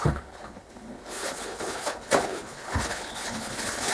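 Blue paper towel rustling as a greasy brake caliper bolt is wiped clean by hand, with a few light knocks of handling.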